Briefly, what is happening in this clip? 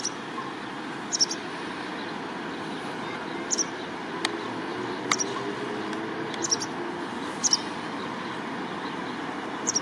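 White wagtail calling from a wire.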